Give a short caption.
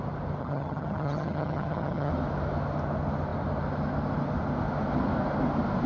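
Class 60 diesel freight locomotive approaching.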